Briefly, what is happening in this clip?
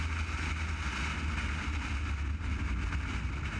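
Race car engine heard onboard at track speed, with a steady rush of wind and road noise.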